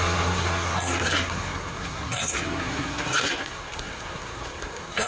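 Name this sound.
diesel truck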